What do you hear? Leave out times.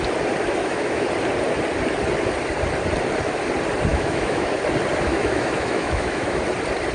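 Shallow sea water washing steadily over rocks and sand at the water's edge: a continuous rushing and lapping of small waves.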